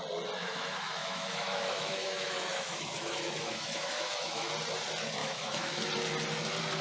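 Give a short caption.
Hornby OO gauge 0-6-0 pannier tank model locomotive running on the track, its small electric motor giving a steady whir with the rattle of wheels on rail.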